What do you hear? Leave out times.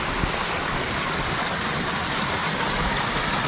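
Small stream running beneath a footbridge: a steady rush of water.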